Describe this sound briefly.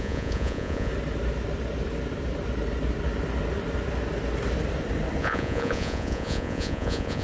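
Scania R truck's diesel engine idling steadily, a low even rumble.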